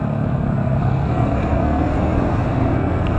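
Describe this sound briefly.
KTM SMC R supermoto's single-cylinder engine running under way, heard from on the bike, its pitch wandering with the throttle.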